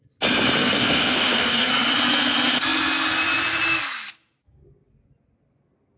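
Cordless drill with a twist bit boring a hole through a wooden board: the motor runs steadily for about four seconds, its pitch stepping up slightly partway through, then winds down and stops.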